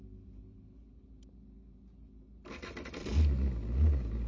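Single-seater race car's engine being restarted. About three seconds in, the starter cranks briefly and the engine catches. It is blipped twice, then settles into a steady idle.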